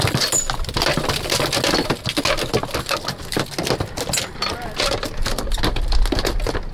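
Rapid, irregular clattering and knocking, several hard clicks a second.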